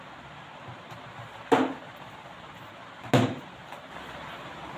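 Two sharp knocks about a second and a half apart: a plastic cricket bat hitting a ball.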